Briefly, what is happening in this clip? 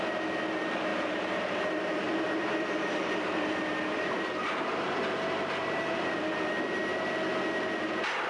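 Menck cable-operated crawler crane working a wrecking ball: its engine and winch gearing run steadily with a wavering whine.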